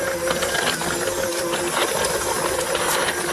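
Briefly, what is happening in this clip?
Small budget robot vacuum running on a tiled floor.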